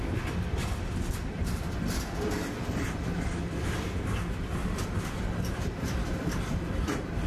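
A freight train's open-top cars rolling past at close range: a steady low rumble of steel wheels on rail with irregular clacks and knocks as the wheels pass over the track.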